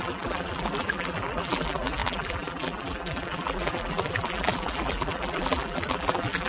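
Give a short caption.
Steady rain falling, an even, continuous hiss of drops on surfaces.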